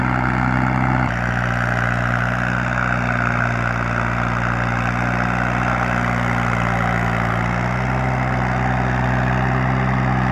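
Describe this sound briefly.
Massey Ferguson 240 tractor's three-cylinder diesel engine running steadily under load, hauling a trolley heavily loaded with logs. The engine note shifts pitch a few times and grows steadily louder as the tractor approaches.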